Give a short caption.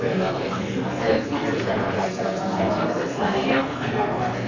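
Many people talking at once in a large room: steady, overlapping crowd chatter with no single voice standing out.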